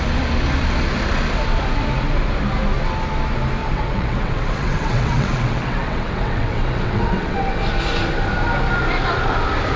Zhonghua Rd., Hualien City - walking on the Road
walking on the Road, Various shops voices, Tourists, Traffic Sound